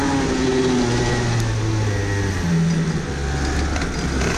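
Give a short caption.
Onboard two-stroke kart engine coming off the throttle.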